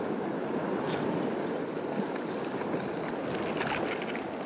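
River current rushing and lapping close by, with a few brief splashes near the end.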